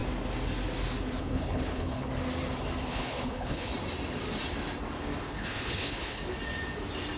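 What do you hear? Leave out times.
Union Pacific diesel locomotive's air horn sounding a chord of several notes.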